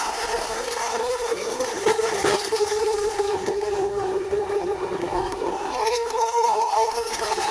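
Turismo Carretera race cars' engines running at high revs as they pass on the circuit, a steady high engine note that sways slightly in pitch. Two sharp knocks about two seconds in.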